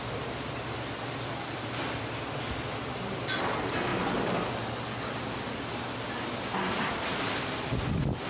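Steady machine hum in a metal workshop, with clatters of sheet metal being handled on the shelves: a couple about three and a half to four seconds in, another near seven seconds, and heavier thumps near the end.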